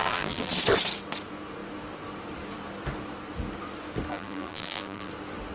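Small LEGO Technic stunt trucks whirring across a vinyl floor just after release, the whirr falling in pitch over about a second. Scattered knocks and plastic clatter follow, the loudest about four and a half seconds in.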